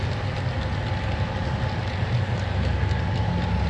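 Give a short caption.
Model freight train rolling steadily past on its track.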